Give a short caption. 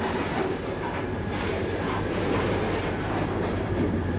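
Steel wheels of a freight train's covered hopper cars rolling past close by: a steady rumble on the rails, with a few sharp clacks.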